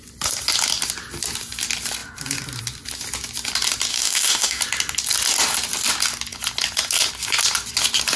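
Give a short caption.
A Topps baseball card pack's wrapper being torn open and crinkled by hand.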